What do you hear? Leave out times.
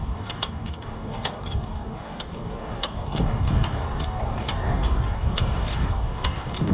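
A rental bicycle rolling along a concrete path.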